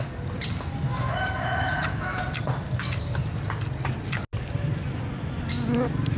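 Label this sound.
rooster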